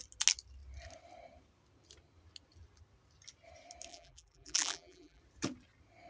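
Stainless steel watch bracelet and folding clasp being handled: a few faint, sharp metallic clicks and clinks as the clasp and links are worked, the loudest about four and a half seconds in.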